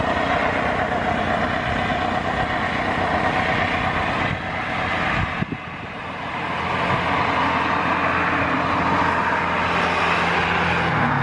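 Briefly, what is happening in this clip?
Boeing 737-800's CFM56-7B jet engines running at low taxi power as the airliner rolls along the runway, a steady rumble with a few short dips in level.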